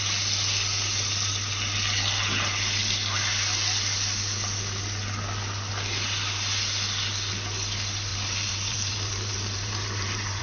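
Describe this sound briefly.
Butter sizzling and foaming as it melts into hot caramelised sugar in a nonstick pan, stirred with a silicone spatula. A small tap comes as the butter goes in.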